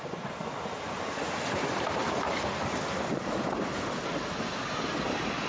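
Narrow-gauge steam train passing close: the locomotive goes by making heavy steam, then its coaches roll past with wheels clattering on the rails. The sound grows louder about a second in and is loudest in the middle.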